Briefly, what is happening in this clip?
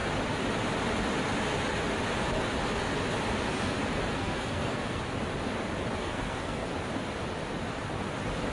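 Ocean surf breaking and foaming over a rocky shore.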